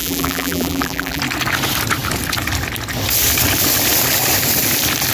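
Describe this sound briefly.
Mute swans dabbling and feeding at the water's edge, their bills working the shallow water in a busy run of small splashes and wet clicks.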